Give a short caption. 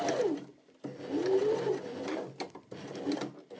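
Janome 725s sewing machine stitching a knit cuff onto a sleeve.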